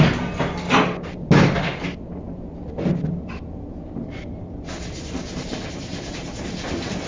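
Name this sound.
knocking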